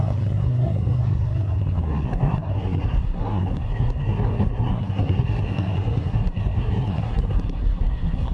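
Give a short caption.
Motorcycle engine running under way, with wind and road noise.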